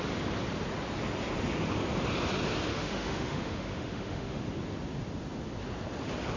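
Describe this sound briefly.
Ocean surf washing up the beach, the rush of breaking waves and foam over sand swelling and easing as each wave comes in.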